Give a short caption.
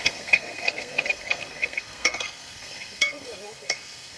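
Wire-mesh skimmer stirring a frying onion-tomato masala in a stainless steel pot, with repeated metal clinks and scrapes against the pot over a steady sizzle.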